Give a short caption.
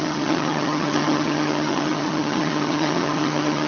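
Large engine lathe running, spinning a big metal flange during a facing cut: a steady machine hum with two constant low drones under an even hiss.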